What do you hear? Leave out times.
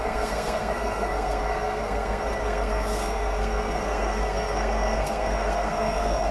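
Union Pacific diesel locomotives of a rotary snowplow train running. It is a steady engine drone with a few high, steady tones, slowly getting louder.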